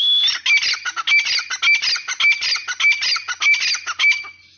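Grey francolin calling loudly: a harsh phrase repeated about seven times in quick succession, starting with a short rising note and stopping about four and a half seconds in.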